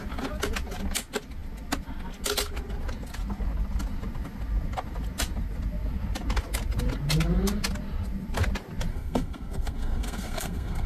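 Scattered clicks and knocks as the wire stand of an HP all-in-one PC is handled and its metal legs are pushed into the sockets in the plastic casing, over a steady low rumble.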